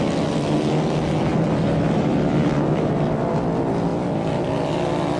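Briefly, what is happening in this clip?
A pack of 150 cc racing kart engines running hard together, a dense engine drone whose pitch wavers up and down as the karts accelerate and lift through the corners.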